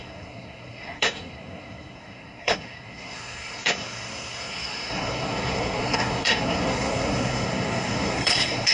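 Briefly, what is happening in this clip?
Blacksmith's hand hammer striking a kitchen-knife blade on a steel anvil.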